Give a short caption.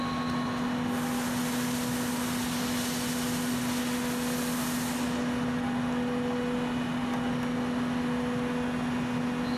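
Steady low machine hum holding one pitch throughout.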